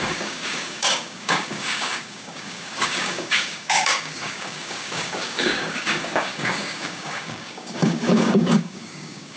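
Handling noise close to the microphone: scattered clicks and knocks with faint rustling as a person moves about. There is a sharp knock about a second in and another at about four seconds, and a brief low murmur near the end.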